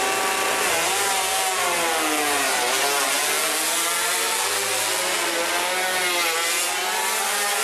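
Several MotoGP racing motorcycles, 1000 cc four-stroke prototypes, revving hard as they launch from standstill in practice starts. Their engine notes overlap, falling and climbing again in pitch twice as the bikes shift and pull away.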